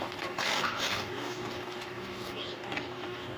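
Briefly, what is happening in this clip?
Cardboard shipping box being pulled open by hand.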